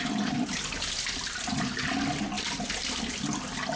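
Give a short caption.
A bathroom sink tap running, the water splashing steadily as things are rinsed under it.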